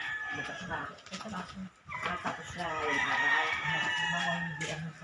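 Roosters crowing: one long crow trailing off about a second in, then another long crow lasting about three seconds.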